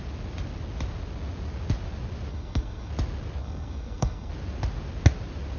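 About eight faint, sharp metal clicks at irregular intervals: a thin steel tool tapping and prying inside a Kaba Ace dimple lock's cylinder housing to work the small driver pins out of their chambers.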